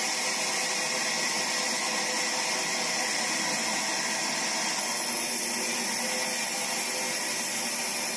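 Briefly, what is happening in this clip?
Sawmill band saw running steadily while its blade cuts through wooden planks pushed across the table, with a steady high whine over the machine noise.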